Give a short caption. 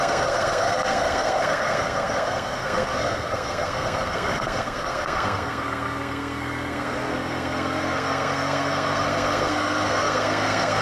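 Benelli 150S motorcycle riding on the road, heard through wind rushing over the mount-mounted camera's microphone.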